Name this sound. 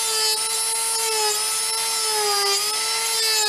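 rotary tool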